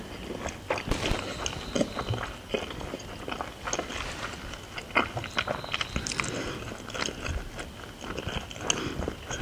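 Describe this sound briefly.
Close-miked chewing of black bean sauce noodles (jajangmyeon): a steady stream of small mouth clicks and smacks.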